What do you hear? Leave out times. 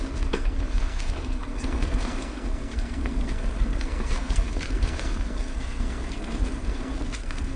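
A mountain bike ridden fast down a dirt singletrack, heard from a camera on the bike or rider: a steady rumble of tyres rolling and wind on the microphone, with rattles and clicks from the bike over roots and bumps.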